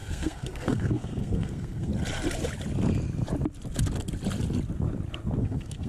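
Wind buffeting the microphone in a steady low rumble, with water splashing from a small snook thrashing at the surface as it is grabbed at the side of the boat.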